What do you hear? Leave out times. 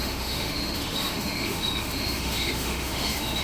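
Quail chicks peeping.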